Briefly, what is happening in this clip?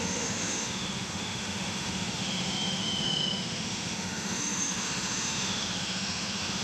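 Handheld corded electric power tool whining steadily as it cuts the valve seats of an aluminium cylinder head. Its pitch sags and recovers several times as the cutter bites.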